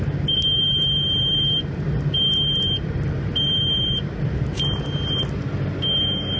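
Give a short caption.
1997 Peterbilt 379's diesel engine idling steadily.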